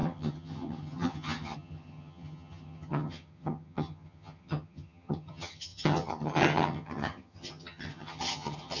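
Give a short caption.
Irregular clattering knocks, clicks and rattles of hand work on a car's damaged rear end: plastic trim and tail-light parts being pried and pulled off, and a steel bar with a chain worked against the rear bumper beam.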